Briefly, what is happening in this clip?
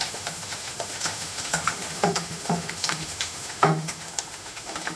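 Eggs frying in oil in a nonstick pan: a steady sizzle with constant small crackling pops.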